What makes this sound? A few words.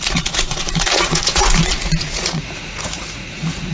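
card pack wrapper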